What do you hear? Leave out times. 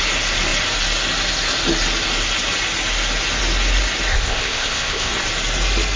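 Potato cubes frying in a hot spice paste in a metal pan, with a steady sizzle, stirred with a wooden spatula that scrapes the pan now and then.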